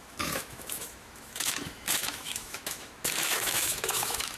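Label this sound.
packing paper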